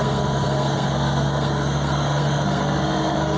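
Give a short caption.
Heavy vehicle's engine running while driving at road speed, heard from inside the cab. The engine note shifts a few times.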